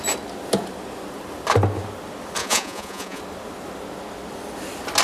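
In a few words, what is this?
cordless drill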